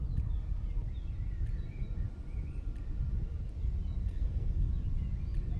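A steady low rumble, with faint bird chirps above it and soft ticks about every second and a bit.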